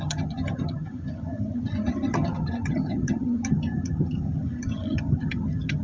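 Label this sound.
water gun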